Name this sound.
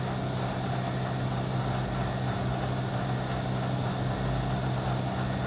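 milling machine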